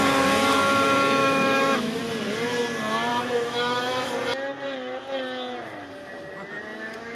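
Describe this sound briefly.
Snowmobile engines running at high revs while the sleds skim across open water, their pitch wavering up and down.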